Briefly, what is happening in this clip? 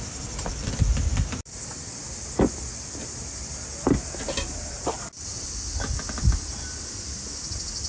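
A steady high-pitched chorus of insects chirring in the background, briefly broken off a few times. Scattered short knocks and taps from handling food and bowls sound over it.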